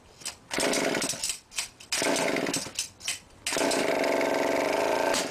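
Small two-stroke engine running on hydrogen gas from an electrolysis cell, catching and cutting out in several short bursts, the longest about a second and a half near the end.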